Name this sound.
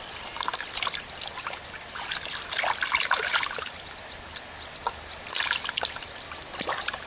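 water splashing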